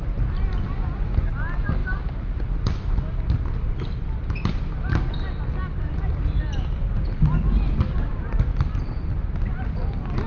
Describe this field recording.
Starting from convenience store, Out of the shop walked across, Binaural recordings